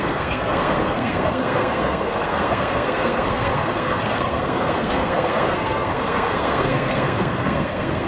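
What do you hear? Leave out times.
Double-stack intermodal freight train rolling past close by: a loud, steady rumble and rattle of the container well cars' steel wheels on the rails.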